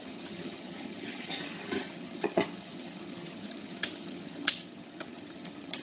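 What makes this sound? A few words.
liquid nitrogen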